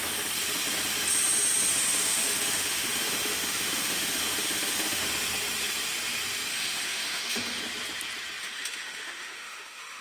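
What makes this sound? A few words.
lathe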